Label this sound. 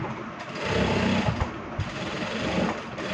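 sewing machine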